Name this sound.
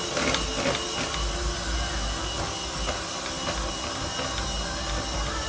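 hand mixer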